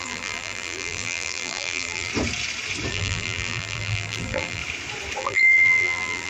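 A smartphone message notification: one bright ding about five seconds in, ringing out over a second or so. Before it, a utensil stirring batter in a glass bowl, with soft scraping and a few light clinks against the glass.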